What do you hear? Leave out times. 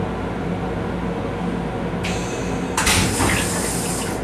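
Flush of an M7 railcar toilet.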